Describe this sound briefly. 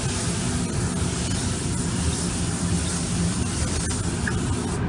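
Compressed-air paint spray gun hissing steadily as it lays on base coat for a blend, over a low steady hum.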